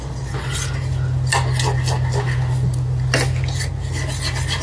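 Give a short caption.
A small spring coil whisk stirring a thick white sauce in a stainless steel saucepan, rubbing and scraping over the pan's bottom and sides. Light metal clicks of the whisk against the pan come now and then, with a quick run of them late on. A low steady hum sits underneath.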